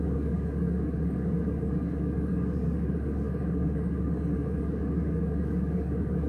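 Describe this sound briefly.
Cabin noise aboard an Airbus A320 airliner in flight on descent.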